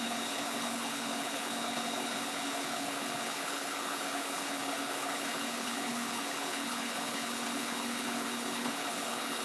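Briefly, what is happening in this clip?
Tool post grinder running steadily with its grinding wheel spinning: an even motor hum and whine, with a few held tones over a steady hiss.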